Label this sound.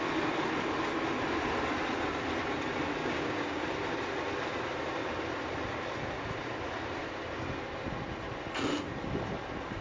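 train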